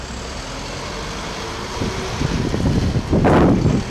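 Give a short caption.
City street traffic.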